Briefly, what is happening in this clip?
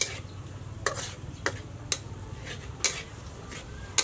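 Metal spatula stirring and scraping in a wok of sizzling oil.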